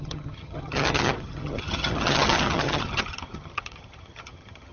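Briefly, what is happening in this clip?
A car leaving a snowy road and ploughing through snow and roadside trees.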